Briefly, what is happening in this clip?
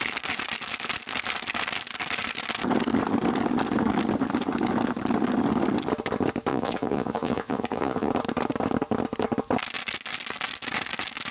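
Popcorn kernels popping in hot coconut oil in a wide metal pan: a dense, rapid run of sharp pops over a sizzle.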